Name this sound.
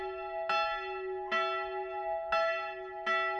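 church bell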